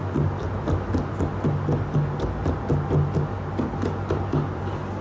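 Fingers tapping on and handling a cardboard toy box: an irregular run of light taps, several a second, over a steady low hum.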